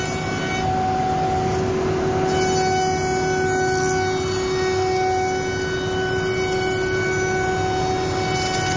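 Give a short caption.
CNC router running: a spindle spins up.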